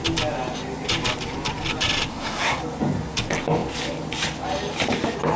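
Hands pressing and turning a marinated chicken piece in a steel plate of dry flour, coating it for frying: soft rubbing and patting of the flour, with a few sharper knocks against the plate in the second half.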